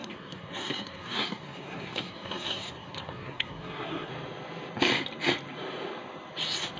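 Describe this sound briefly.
A person slurping and chewing instant noodles close to the microphone.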